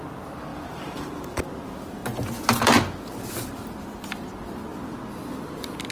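Handling sounds: a sharp click, then one louder knock about two and a half seconds in, and a few light clicks near the end as a TV remote's buttons are pressed.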